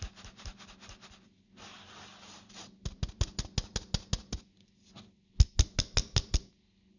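Flour sieve being tapped to sift flour into a bowl: quick, even taps, about six a second, in three runs, with a brief soft hiss between the first two runs. The last run is the loudest, and the tapping stops about six seconds in.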